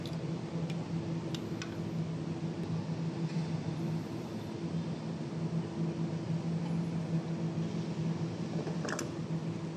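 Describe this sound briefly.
Steady low mechanical hum.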